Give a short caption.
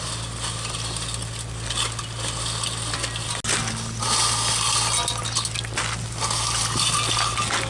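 Wire spider strainer stirring noodles in a large metal wok of water, scraping and clinking against the pan. The sound starts soft and grows busier.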